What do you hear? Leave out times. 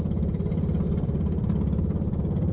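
Small outrigger fishing boat's engine running steadily at trolling speed, an even drone that does not change.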